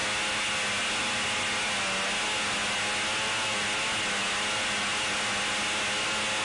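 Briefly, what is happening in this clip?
A vintage 440-class two-stroke racing snowmobile engine at full race revs, heard very loud from on board.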